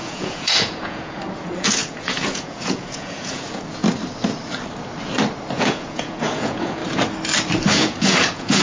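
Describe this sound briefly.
Handling lumber and tools on an old wooden subfloor.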